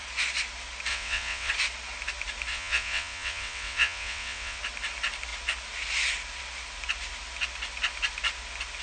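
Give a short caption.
TWSBI ECO fountain pen with an extra-fine nib scratching faintly across paper while writing by hand: many quick, irregular nib strokes and taps, with a few longer strokes drawn out.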